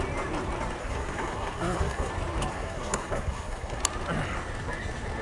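Outdoor fairground background noise: a steady low rumble with faint distant voices, and a few sharp clicks a little past the middle.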